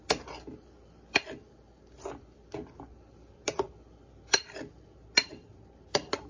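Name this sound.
spoon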